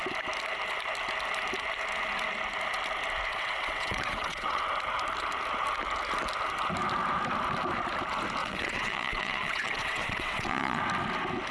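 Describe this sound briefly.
Underwater sound from a submerged camera.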